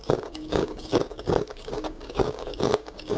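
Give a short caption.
Chunks of ice bitten and crunched between the teeth, a rapid run of sharp crunches and chewing that keeps going throughout.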